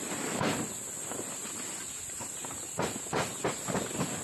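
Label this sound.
insects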